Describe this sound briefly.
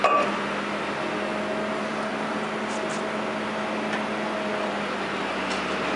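Hand tools knocking and clinking on the steering knuckle and brake parts of a 2001 Dodge Dakota, over a steady machine hum.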